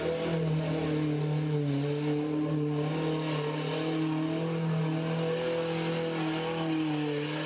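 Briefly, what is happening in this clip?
Mud buggy engine held at high revs as the buggy churns through a deep mud pit, its pitch wavering up and down.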